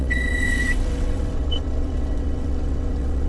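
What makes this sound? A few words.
car chime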